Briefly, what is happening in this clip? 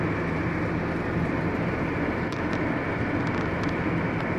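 Steady engine hum and road noise of a vehicle driving along a mountain road.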